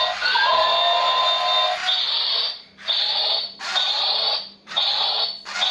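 Toy remote-control robot walking, its drive motors and gears giving a loud whirring buzz that runs continuously at first, then from about one and a half seconds in comes in regular pulses about once a second.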